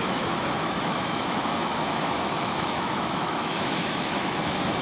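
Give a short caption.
Airbus A350-900's Rolls-Royce Trent XWB jet engines running at taxi idle as the airliner rolls slowly across the apron: a steady rushing noise.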